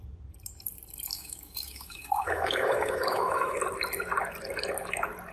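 Water poured in a thin stream into a glass beaker, first a light trickle, then a fuller splashing pour from about two seconds in as the beaker fills. The pour stops near the end.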